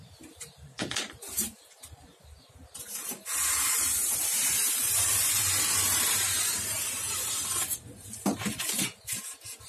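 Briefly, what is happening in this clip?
Utility knife drawn along a steel ruler through a sheet of styrofoam.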